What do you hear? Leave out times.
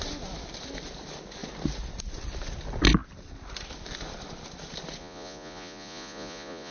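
Horses walking on a woodland trail, their hooves rustling and crunching through dry fallen leaves.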